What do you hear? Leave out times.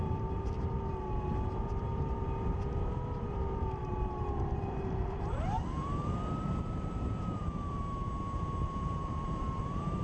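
Electric motor and propeller of an Apprentice S 15e RC plane whining in flight, with wind rushing over the camera strapped under the fuselage.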